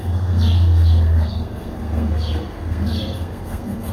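Cotton swab rubbing over the varnished canvas of a 300-year-old oil painting in short repeated strokes, a few each second, as it lifts the old varnish. A low rumble of handling noise swells about half a second in and fades after about a second.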